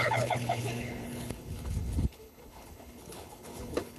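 Phone handling noise: jacket fabric rubbing against the microphone, stopping abruptly a little over two seconds in, after a brief burst of rapid vocal sound at the start. A single sharp click near the end, as a house door is opened.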